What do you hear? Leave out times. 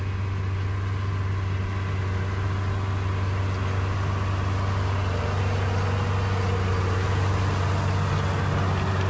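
New Holland tractor running steadily while working a McHale Fusion 4 round baler-wrapper in silage.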